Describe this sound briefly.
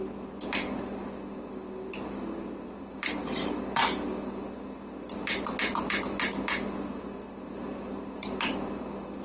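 Clicking on a computer as it is operated: single sharp clicks at irregular spacing.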